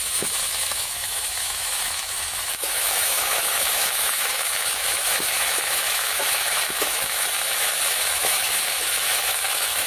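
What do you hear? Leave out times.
Freshly added cut vegetables (spring-onion stalks, thin aubergine and beans) sizzling loudly in hot mustard oil in an aluminium kadai, with light clicks and scrapes as a metal spatula stirs them.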